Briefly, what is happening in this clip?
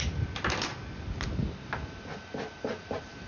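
Felt-tip marker drawing a run of short hatching strokes across paper, shading in a circle.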